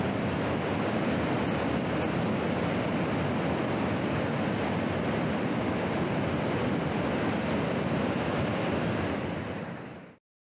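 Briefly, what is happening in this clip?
River rapids in spring flood: a loud, steady rush of churning whitewater.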